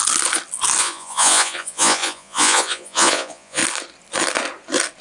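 Crispy fried kue bawang (savoury onion dough sticks) being chewed, a steady run of dry crunches at about two to three a second.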